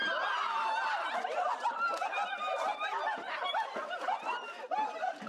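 Several people laughing and squealing over one another, with many short rising and falling voice sounds overlapping.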